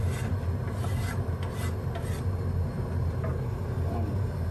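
A knife blade scraping crushed peppercorns across a plastic cutting board into a pot, in about five short rasping strokes over the first two and a half seconds, over a steady low hum.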